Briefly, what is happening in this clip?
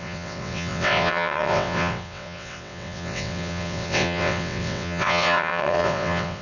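A metal spoon or ladle scraping and stirring in a large pot of curry.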